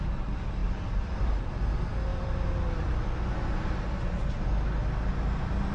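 Engine and road noise of a truck driving on the highway: a steady, unbroken low rumble.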